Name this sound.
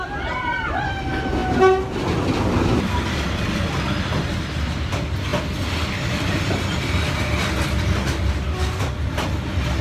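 train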